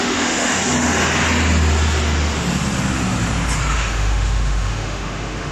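Street traffic: a motor vehicle passing close by, its low engine rumble swelling about a second in and easing off near the end.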